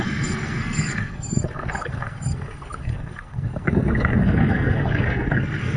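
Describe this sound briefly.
Scuba regulator breathing underwater.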